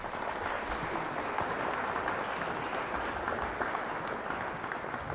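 Crowd applause, many hands clapping densely; it starts abruptly and slowly fades toward the end.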